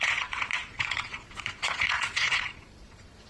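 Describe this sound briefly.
Small rotary-tool accessories (sanding bands and drums on mandrels) clicking and rattling against the compartments of a clear plastic storage box as they are picked up and handled, in several short bursts with brief pauses between.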